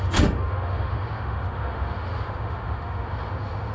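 A pickup tailgate slammed shut once, a single sharp metal bang about half a second in, over a steady low rumble.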